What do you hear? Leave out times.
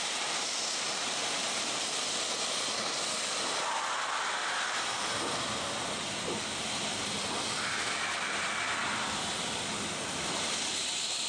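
16A class Garratt steam locomotive standing in steam, with escaping steam making a steady hiss.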